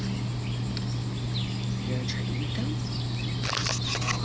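Outdoor ambience: a steady low hum with faint, scattered bird chirps, then a quick run of sharp clicks near the end.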